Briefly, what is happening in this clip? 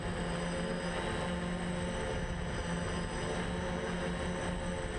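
DJI F550 hexacopter's electric motors and propellers, heard from the camera mounted on the drone: a loud, steady drone of several tones whose pitch wavers slightly as the motors change speed in flight.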